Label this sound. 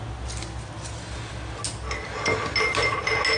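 teaspoon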